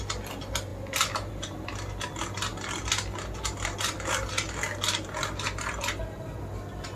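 Hand-pumped plunger whisk spinning in a glass jar of curd and milk, clicking and rattling irregularly a few times a second as it is pushed up and down to mix them gently.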